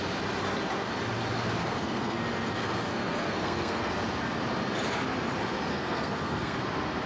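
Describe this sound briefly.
Heavy diesel engine of a log-handling wheel loader with a grapple crane, running steadily as the machine drives.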